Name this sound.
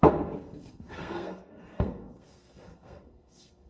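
hand saw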